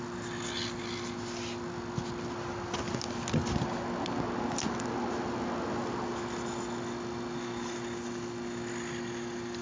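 Small Axial AX24 RC rock crawler working slowly over rocks: its tyres and chassis click and knock against stone, with a cluster of sharp knocks about three and a half seconds in, the loudest near the start of it. A steady low hum runs underneath.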